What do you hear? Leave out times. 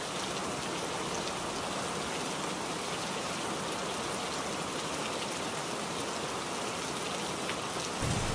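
Heavy rain falling steadily.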